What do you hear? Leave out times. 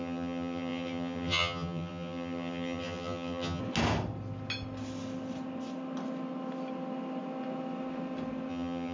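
Homemade slide-hammer dent puller knocking on a truck cab's sheet-metal pillar to pull out a small dent: a few single metallic hits.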